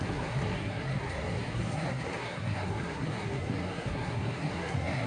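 Dhol-tasha drumming in a dense, steady beat, with the deep drum tones strongest.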